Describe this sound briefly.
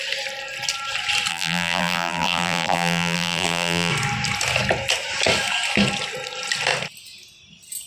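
A hand squelching and sloshing chicken pieces through a wet yogurt marinade in a steel bowl, with many short wet smacks and clicks.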